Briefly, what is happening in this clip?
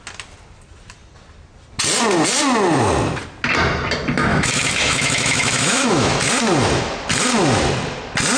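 Pneumatic 1-inch-drive impact wrench removing the lug nuts of a grain trailer wheel.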